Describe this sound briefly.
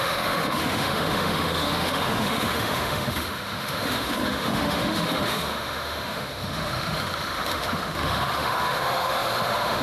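Kubota M6040 tractor's four-cylinder diesel engine running steadily under load as its front blade pushes into broken concrete, with scattered knocks and crunches of concrete slabs breaking and shifting.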